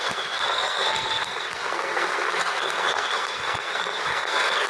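Theatre audience applauding, a dense steady patter of many hands clapping. Over it a long high whistle sounds twice, near the start and again past the middle.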